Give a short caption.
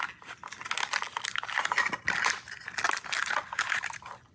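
Paper and plastic packaging of a Mini Brands toy capsule being unwrapped by hand, in irregular runs of crinkling, rustling and quick crackly clicks.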